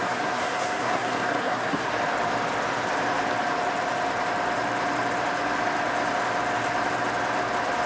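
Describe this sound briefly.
Cincinnati No. 5 heavy-duty vertical milling machine running under power with its spindle turning: a steady whirr with several steady tones held over it, unchanging throughout.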